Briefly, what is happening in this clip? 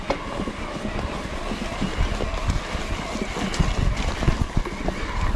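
Cube HPC SL carbon bike ridden fast over uneven ground. Wind buffets the action camera's microphone.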